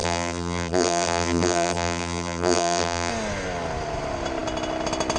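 KTM 50 mini motocross bike's small two-stroke single-cylinder engine, blipped four times in quick succession, the pitch shooting up and sagging back each time. It then settles to a steadier, lower running note with a fast light rattle near the end.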